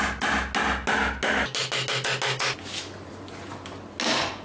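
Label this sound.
hammer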